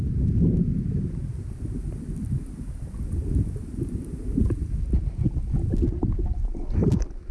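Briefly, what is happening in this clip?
Underwater sound on a mask-mounted GoPro while a snorkeler swims through a submerged rock tunnel.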